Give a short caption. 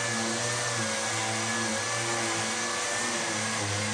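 Random orbital sander with a dust-extraction hose running steadily, sanding a cured resin surface.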